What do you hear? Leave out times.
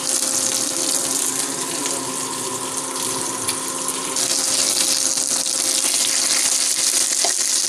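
Masala-coated whole fish shallow-frying in oil in a pan: a continuous sizzle over a steady low hum.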